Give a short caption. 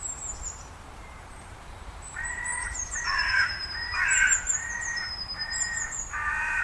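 Wild birds calling: small birds give thin, high chirps and whistles throughout, while lower, harsher calls come in short series of several notes at three points, over a steady low rumble.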